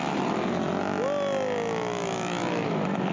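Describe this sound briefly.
Flat-track racing motorcycle engines revving hard, their pitch rising and falling as the bikes accelerate and brake through the corners.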